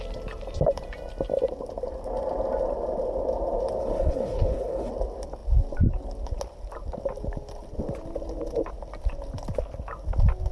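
Underwater sound picked up by an action camera in its housing: muffled water noise and gurgling, with a few low thumps.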